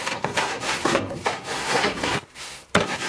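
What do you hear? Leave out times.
A small hand block plane is shaving cedar strips on a canoe hull.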